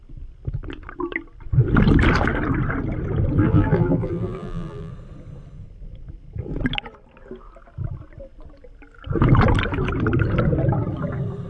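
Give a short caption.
Scuba regulator breathing underwater.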